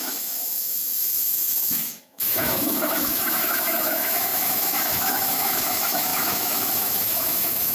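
Plasma torch of a CNC plasma table cutting sheet metal: a loud, steady hiss with a whine running through it. It breaks off for a moment about two seconds in, then starts again.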